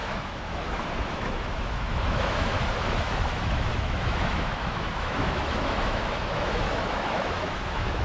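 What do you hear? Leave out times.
Water rushing down a fibreglass waterslide flume as a tube rider slides through it: a steady, loud rush, with wind buffeting the microphone.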